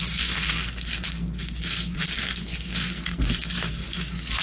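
Small plastic zip bags of diamond-painting drills crinkling and rustling as they are handled and sorted, with one soft knock about three seconds in.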